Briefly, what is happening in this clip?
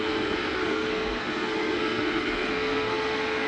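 Hair dryer blowing steadily, mixed with a vacuum cleaner running in the background: an even rush of air with a constant motor hum through it.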